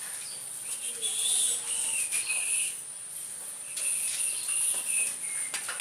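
Insects chirring steadily at a high pitch, with one sharp tap about five and a half seconds in.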